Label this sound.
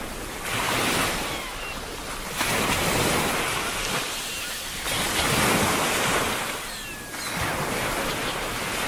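ocean waves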